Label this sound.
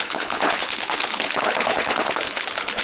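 paintball marker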